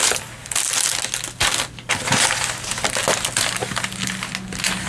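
Clear plastic film on a rolled diamond painting canvas crinkling in irregular crackles, with a few sharper clicks, as hands unroll it and smooth it flat.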